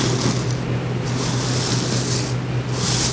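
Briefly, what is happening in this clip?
Hand brushing across a reversible flip-sequin pillow, the sequins flipping over with faint, soft swishing rustles, several strokes in a row.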